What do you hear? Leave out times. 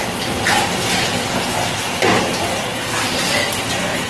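Sugar syrup boiling hard on high heat in a wide pan as chhena balls for rasgulla are dropped in one by one. A few short sharp plops stand out over the bubbling.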